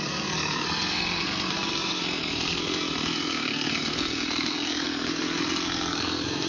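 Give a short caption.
A large two-stroke gas chainsaw cutting through a mahogany log under load, its engine pitch sagging and recovering as the chain bites.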